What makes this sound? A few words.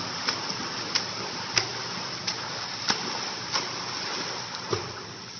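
swimming splashes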